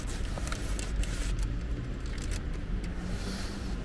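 Paper food wrapper rustling with a few light crinkles and clicks as a hot dog in it is handled, over a steady low hum.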